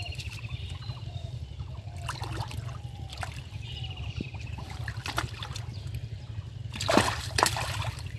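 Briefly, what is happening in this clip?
Hands groping and splashing in shallow muddy water while feeling for fish, with scattered short splashes and sloshes.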